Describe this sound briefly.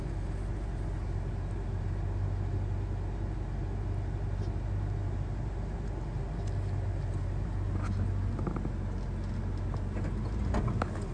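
Old Chevy K20 pickup's engine running, heard from inside the cab as the truck rolls slowly.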